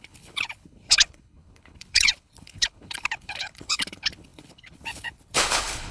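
Bubble wrap and paper wrapping rustling and squeaking as small wrapped parcels are pulled from a cardboard box and set down, in a string of short bursts, with a longer rush of rustling near the end.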